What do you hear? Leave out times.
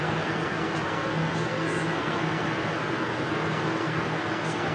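Steady mechanical hum with a constant low drone from the mirror-cleaning booth's equipment.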